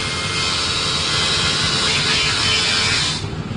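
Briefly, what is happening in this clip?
Table saw cutting through an acrylic sheet.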